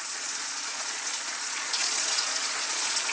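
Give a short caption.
Spinach and potato cakes deep-frying in very hot canola oil.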